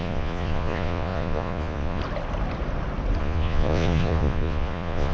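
Steady rushing noise of moving river water, with a brief faint voice about four seconds in.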